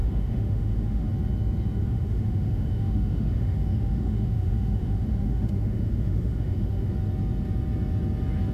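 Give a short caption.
Two CFM56-7B turbofans of a Boeing 737-700 at takeoff thrust, heard from the cabin over the wing: a steady, loud roar with a steady fan whine and runway rumble during the takeoff roll. The jet lifts off in the latter half.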